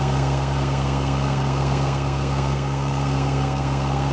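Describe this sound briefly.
Freshly rebuilt 1641 cc Volkswagen Type 1 air-cooled flat-four engine, run on a bench outside the car, running smoothly at a steady speed with an even, unchanging note.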